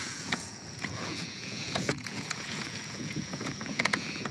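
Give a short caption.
Small clicks and knocks of a baitcasting rod and reel being handled aboard a plastic kayak, over a steady hiss of wind and water, with a faint high steady tone.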